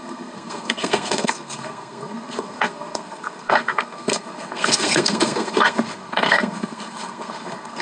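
Leather and cotton fabric pieces being handled and laid down on a cutting mat and cardboard template: rustling and scuffing, with two sharp taps about two and a half and three and a half seconds in and a busier stretch of handling a little later. A faint steady tone runs underneath.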